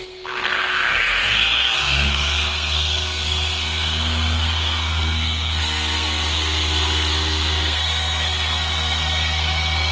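Small Rupes mini polisher starting up about half a second in, its motor whine rising in pitch over a couple of seconds, then running steadily as its foam pad polishes a plastic tail-light lens.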